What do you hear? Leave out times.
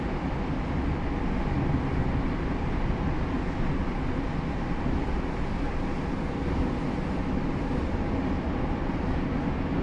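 Tokyo Metro 7000 series commuter train with Mitsubishi IGBT VVVF traction equipment, heard from inside the passenger car while running between stations.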